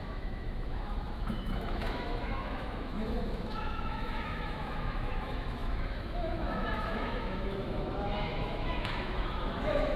Daan Park Station, Taipei City - In the station lobby
In the station lobby